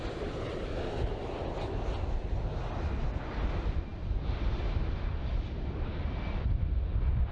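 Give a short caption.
Boeing 727 trijet's three tail-mounted jet engines on landing approach: a high whine over a steady rumble and roar.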